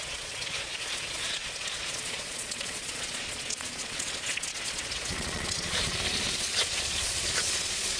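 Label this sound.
frying food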